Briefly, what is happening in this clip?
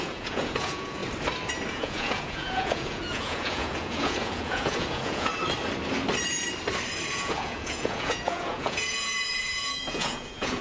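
Freight cars loaded with logs rolling past close by, their wheels clattering over the rail joints in a steady stream of clacks.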